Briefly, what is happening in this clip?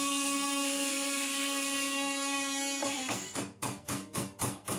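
Electric drill motor whining at a steady speed.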